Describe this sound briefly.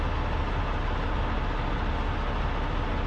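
Steady drone of diesel semi-trucks idling.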